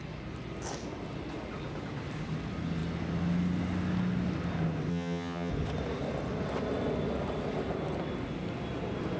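Steady outdoor street noise with a low motor hum that swells from about one and a half to five and a half seconds in.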